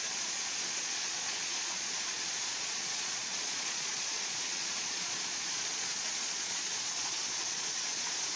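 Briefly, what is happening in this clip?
Small waterfall splashing over rocks into a pool: a steady rush of falling water.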